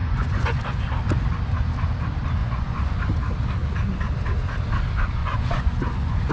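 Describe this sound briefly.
A dog panting hard and fast close by, in quick repeated breaths, over a steady low rumble.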